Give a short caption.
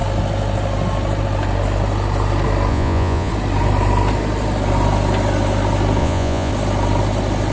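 Diesel engines of a JCB backhoe loader and a Massey Ferguson tractor idling, a steady low drone that holds an even pitch throughout.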